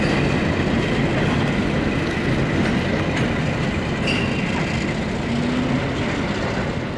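Freight train cars rolling along the track, steel wheels clattering on the rails with a few brief thin squeals; the sound slowly fades toward the end.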